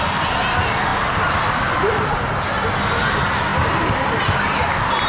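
Volleyball hall din: a constant murmur of many voices with repeated sharp smacks and thuds of volleyballs being hit and landing. A steady high tone starts near the end.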